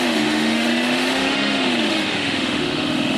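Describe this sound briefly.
Chevy Z71 pickup's engine held at high revs during a long burnout.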